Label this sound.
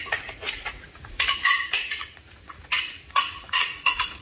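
blender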